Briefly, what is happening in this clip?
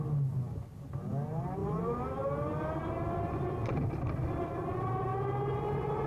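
Vectrix VX-1 electric maxi-scooter's straight-cut reduction gear whining.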